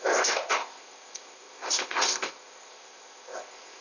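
Small makeup items and clear plastic organizer bins being handled on a dresser top: two brief bursts of clattering and scraping, about a second and a half apart.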